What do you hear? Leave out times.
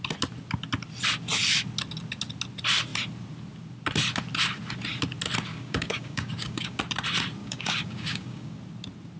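Typing on a computer keyboard: irregular key clicks, some in quick runs, over a low steady hum.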